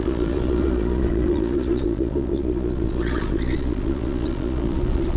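2011 Ford Mustang GT's 5.0-litre V8, fitted with a resonator delete and a Shelby GT500 exhaust, giving a steady low exhaust note as the car cruises away at about 25 mph.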